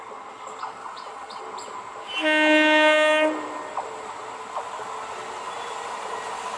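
EMU train approaching and sounding its horn in one long blast of about a second, a little over two seconds in. The noise of the oncoming train grows steadily louder.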